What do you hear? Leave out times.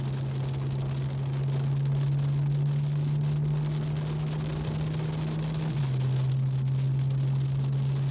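Porsche 991.1 Carrera's flat-six engine running at a steady cruise, heard inside the cabin.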